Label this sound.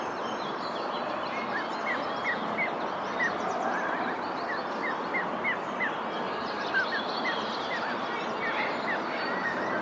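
goose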